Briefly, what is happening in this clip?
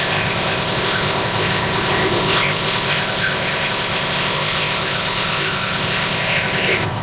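Petrol pressure washer running under load, its high-pressure jet from a twin-headed turbo lance blasting moss and grime off block paving.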